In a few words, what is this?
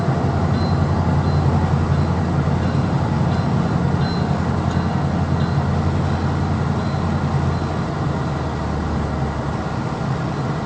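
freight train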